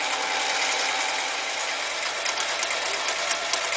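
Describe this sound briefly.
Toyota 9090 electric sewing machine running continuously, its needle stitching decorative patterns through fabric, the motor tone shifting in pitch a few times as the speed changes.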